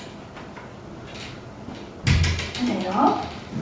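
A door or gate being unlatched and opened: a sudden metallic rattle and clatter about halfway through.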